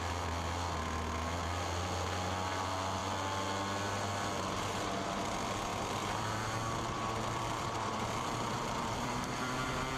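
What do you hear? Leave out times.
Onboard sound of a 125cc two-stroke TaG racing kart engine pulling away.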